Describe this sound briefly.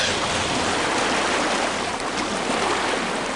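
Killer whales blowing at the surface.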